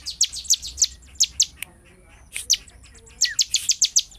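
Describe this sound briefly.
Bar-winged prinia (ciblek) singing vigorously.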